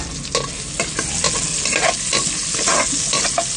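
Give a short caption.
Sliced onions and garlic sizzling in hot oil in a large pot while a metal spatula scrapes and taps against the pot, stirring them.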